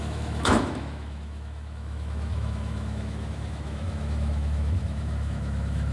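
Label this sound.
car engine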